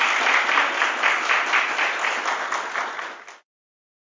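Audience applauding, a dense patter of many hands clapping that cuts off abruptly near the end.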